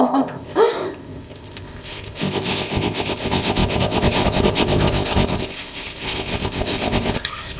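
A peeled Korean pear being grated on a handheld metal grater into a bowl to make pear juice: rapid, continuous rasping strokes. The grating cuts off near the end, followed by a few light clinks.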